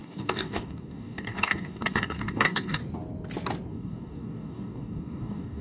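Small clicks and clinks of handling a circuit board with its attached wires as it is turned over on the bench and the soldering iron is picked up: four short clusters of clicks about a second apart, then only a faint steady hiss.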